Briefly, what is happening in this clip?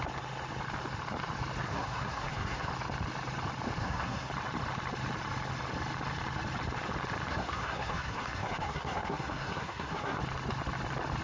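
Motorcycle engine running steadily while riding along at speed, with a constant low drone under rushing wind and road noise.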